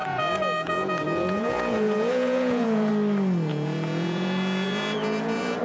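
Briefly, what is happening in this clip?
Rally cars racing past one after another, three separate pass-bys, each swelling and fading. The engines rev hard through the gears, with pitch dropping on lifts and downshifts and climbing again under acceleration.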